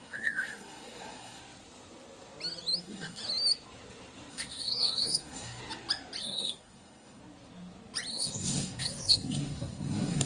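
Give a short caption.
Infant langur giving repeated short, high-pitched squeaks and chirps in scattered bouts, some falling in pitch.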